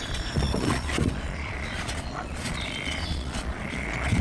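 Cardboard egg flats being handled and laid down on a stack of egg crates: a few soft knocks and scrapes, two about half a second in and a cluster near the end.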